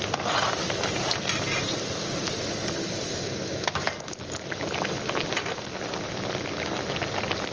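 A batter-coated bread slice (bread chop) is deep-frying in hot oil in a kadhai, with a steady sizzle of bubbling oil. About three and a half seconds in, a perforated slotted spoon clicks and scrapes against the pan as it turns the piece.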